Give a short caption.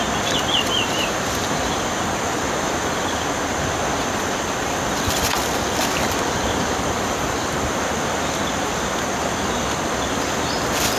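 Steady high-pitched insect drone over a hiss of outdoor background.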